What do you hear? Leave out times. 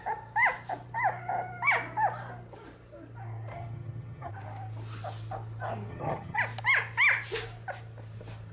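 Newborn White Swiss Shepherd puppies whimpering and squeaking.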